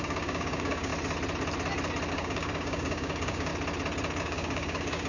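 Swaraj 744 FE tractor's three-cylinder diesel engine idling steadily.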